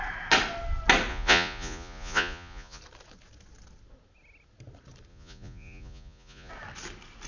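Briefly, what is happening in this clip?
Chef's knife chopping onion directly on a granite countertop: runs of quick, sharp knocks of the blade striking the stone, separated by quieter pauses.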